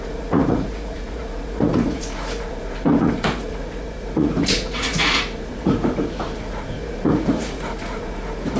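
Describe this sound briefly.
Kitchen handling noises: a dozen or so irregular knocks and clatters of cupboard doors, dishes and pans being moved and set down, over a low steady hum.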